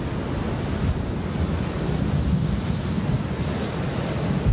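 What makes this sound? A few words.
thunderstorm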